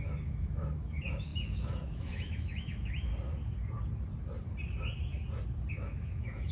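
Small birds chirping and calling again and again over a steady low background rumble.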